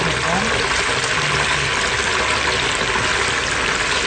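Chicken pieces frying in hot oil in a pan, a steady loud sizzle.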